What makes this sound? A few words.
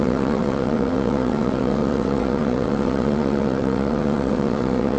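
boat engine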